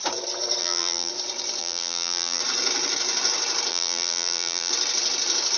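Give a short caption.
Consul Maré CWL75 7.5 kg top-loading washing machine in its spin cycle: the basket spinning at speed, a steady mechanical whirring with a light rattle.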